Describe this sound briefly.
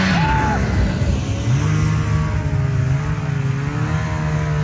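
Snowmobile engines running, their pitch rising and falling as the riders throttle up and back off.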